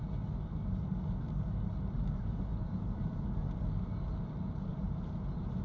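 A car driving along: steady, deep road and engine noise picked up by a dashcam inside the cabin.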